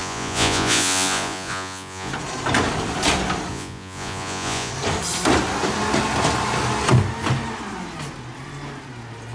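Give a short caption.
Automated side-loader garbage trucks running their diesel engines while the hydraulic arms grab, lift and empty wheeled trash carts, with several sharp clunks and bangs of carts hitting the truck and a hiss of air brakes.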